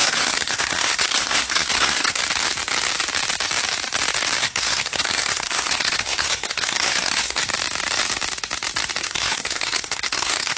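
Retro fountain firework spraying with a strong crackle: a steady rushing hiss dense with rapid snapping crackles, dying away just before the end.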